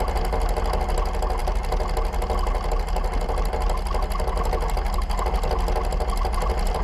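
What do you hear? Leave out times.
Dragster engine idling steadily, close and loud, with a deep rumble.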